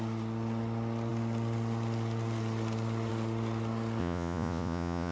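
Stihl 235 cordless battery lawn mower running while cutting grass and clover, its electric motor and blade giving a steady, even hum with a few faint ticks.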